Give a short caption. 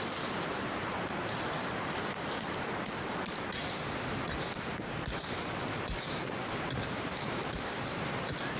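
Short-handled chopping tool striking into soil, roots and brush while clearing ground.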